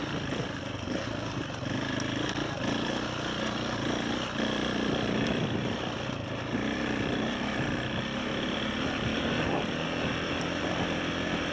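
KTM 525 dirt bike's single-cylinder four-stroke engine running under load on a rocky track, its revs rising and falling as the throttle is worked.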